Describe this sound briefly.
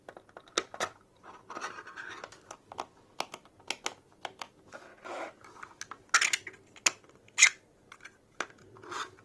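3D-printed plastic parts of a display stand being handled and fitted together: rubbing and scraping, with a series of sharp clicks as pieces are pushed onto each other.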